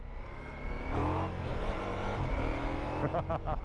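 Ducati Multistrada V4 S's 1158 cc V4 engine accelerating hard from walking pace on a wet road, shifting up from first to third gear as speed climbs, heard with wind on the bike-mounted microphone.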